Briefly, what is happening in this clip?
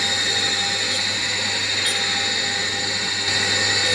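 Surface grinder running: a steady motor and spindle hum with a high hiss as the freshly balanced grinding wheel passes over a hardened steel block on the traversing table.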